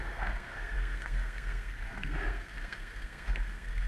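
Low wind rumble on the microphone, with faint sloshing of muddy water around a dirt bike stuck in a mud hole and a few small clicks.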